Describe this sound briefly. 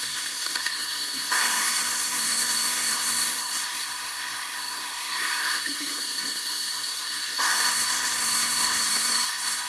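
Vertical milling machine running.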